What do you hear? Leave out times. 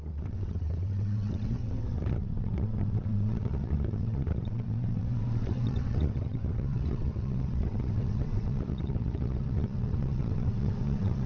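Off-road 4x4's engine running in low gear on a rough dirt track, heard from inside the cabin, with knocks and rattles from the bumps.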